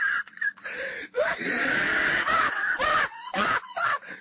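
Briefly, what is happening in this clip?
A man laughing hard and at length, high-pitched and breathy, in repeated bouts broken by short gaps for breath.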